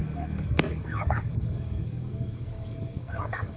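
Domestic turkeys calling: short bursts of a few quick notes, about a second in and again near the end. A single sharp click comes about half a second in, over a steady low rumble.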